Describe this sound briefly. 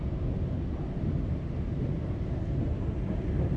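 Escalator running: a steady low rumble.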